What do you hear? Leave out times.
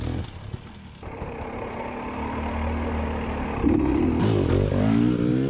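2022 GASGAS EC250 two-stroke dirt bike engine running under throttle on a rough trail.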